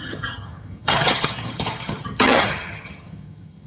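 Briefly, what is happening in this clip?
A kitchen knife cutting through a crispy fried chicken sandwich, clicking and scraping against a ceramic plate.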